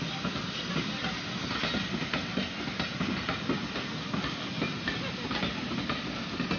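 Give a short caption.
Passenger coaches of a steam-hauled train rolling past at speed close by, a loud steady rumble with the wheels clicking rapidly on the rails.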